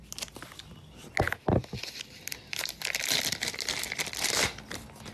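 Two sharp knocks about one and a half seconds in, then a few seconds of crinkling and rustling, from handling the Epson XP-15000 printer's maintenance box as it is taken out.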